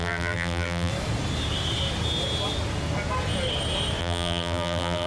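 Voices of a gathered crowd over a steady low rumble, with scattered high chirping tones.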